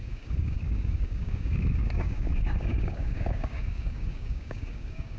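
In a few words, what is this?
wind noise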